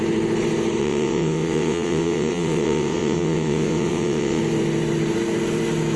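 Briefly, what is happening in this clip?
Champ Car race engine, a Cosworth turbocharged V8, running steadily at idle.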